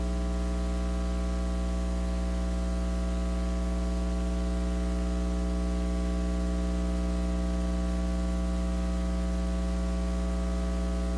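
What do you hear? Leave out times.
Steady electrical mains hum: a constant low buzz with a stack of overtones and a faint hiss, unchanging throughout.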